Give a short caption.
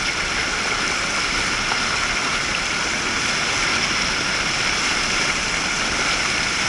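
Water rushing and splashing around a sea kayak's hull and paddle as it is paddled through fast tidal water, a continuous noise picked up by a camera mounted on the deck.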